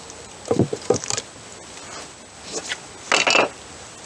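Folding knife digging and prying into a stack of pine 2x4 boards, with a few light wooden knocks about a second in and a louder cluster of wood scraping and clattering just after three seconds in as the boards are pulled apart.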